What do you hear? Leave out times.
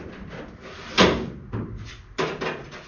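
Irregular knocks and clatter of parts being handled and set down, about five separate events.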